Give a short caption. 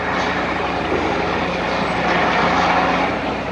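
Heavy diesel engine running steadily, a low drone under a dense rushing noise.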